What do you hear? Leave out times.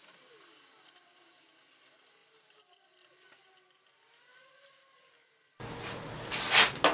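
Mostly near silence.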